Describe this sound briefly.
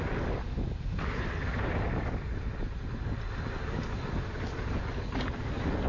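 Wind rushing over the camera microphone and tyres rumbling on a dirt trail as a mountain bike rides fast, with a few short knocks from bumps.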